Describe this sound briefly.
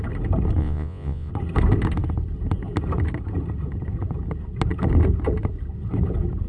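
Gusty wind rumbling on the microphone of a camera aboard a boat on choppy water, with the water washing and splashing around the hull.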